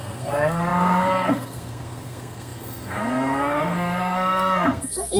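Domestic cattle mooing: two long moos, one about half a second in and a longer one past the middle.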